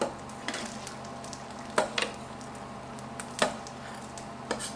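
Half a dozen light, scattered clicks and taps of a utensil on an egg cooker's metal egg rings and cookware as the egg yolks are popped, over a low steady hum.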